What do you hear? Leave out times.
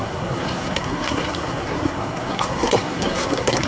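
Stones being skipped and sinking in water: a string of short sharp plops and splashes at uneven intervals over a steady trickle of moving water.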